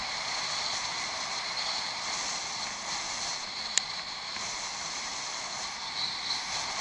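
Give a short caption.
Steady rushing noise of a bicycle being ridden off-road, as picked up by a head-mounted action camera: wind and rolling noise that swells and eases a little.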